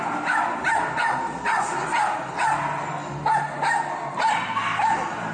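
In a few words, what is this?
dog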